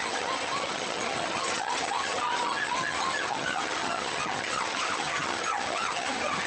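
A litter of month-old Pembroke Welsh corgi puppies whimpering and yipping, with many short, high squeaky calls overlapping one another.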